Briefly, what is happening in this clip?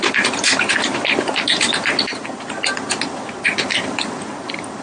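Wooden spoon stirring and scooping thick, cheesy oatmeal risotto in a ceramic bowl.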